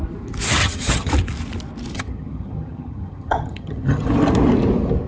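Handling noises while food is served from aluminium takeaway trays onto a plate: a short burst of rustling about a second in and a single sharp click about three and a half seconds in.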